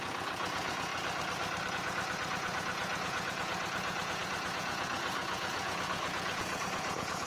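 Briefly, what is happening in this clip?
Old tractor's engine idling steadily.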